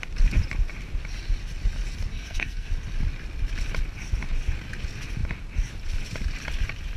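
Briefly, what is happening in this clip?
Mountain bike descending a rough dirt singletrack: tyre noise and rattling of the bike over the trail.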